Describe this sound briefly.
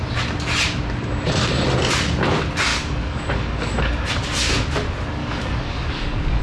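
Irregular knocks, clunks and rattles over a low steady hum, from the Mototec electric skateboard fitted with a home-welded steel tiller steering column, moving and being handled on a concrete garage floor.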